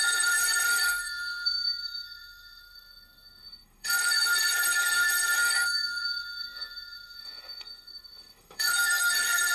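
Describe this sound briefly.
Old rotary-dial telephone's bell ringing.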